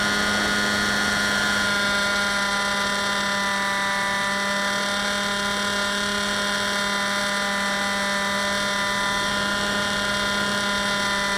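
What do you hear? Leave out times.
Electric motor and spinning propeller of a Dynam Hawk Sky RC plane, heard close up from a camera mounted on the plane in flight. It makes a steady buzzing whine that holds one pitch, with air rushing past underneath.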